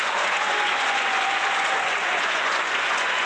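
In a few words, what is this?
crowd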